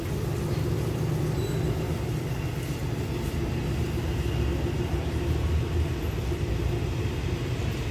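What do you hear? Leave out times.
Passenger carriages of a train rolling slowly through a station with a steady low rumble.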